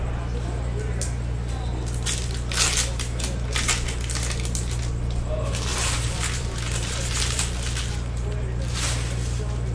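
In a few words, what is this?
card pack wrapper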